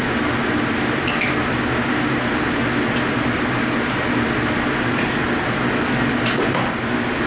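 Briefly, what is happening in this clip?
Steady low mechanical hum, like a kitchen fan, with a few scattered knocks of kitchen handling.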